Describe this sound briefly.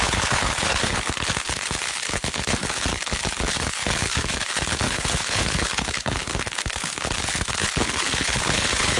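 Long strings of red firecrackers going off together: a rapid, unbroken rattle of sharp bangs.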